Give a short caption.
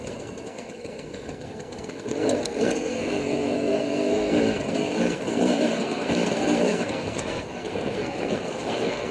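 Dirt bike engine running under the rider, its pitch rising and falling as the throttle opens and closes on a tight trail.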